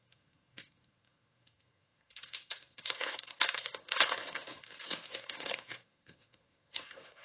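Clear plastic packaging being crinkled and torn open by hand to free a 3D embossing folder. A few light clicks come first, then about four seconds of dense crackling, with a shorter burst near the end.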